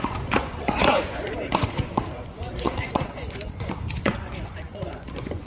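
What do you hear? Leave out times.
One-wall paddleball rally: solid paddles crack against a rubber ball and the ball hits the concrete wall, in irregular runs of sharp hits, with players' voices between them.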